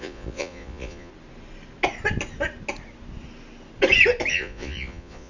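A woman coughing hard in several bursts as she chokes, with the loudest fit about four seconds in.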